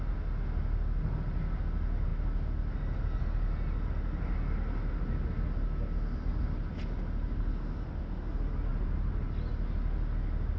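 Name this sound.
steam locomotive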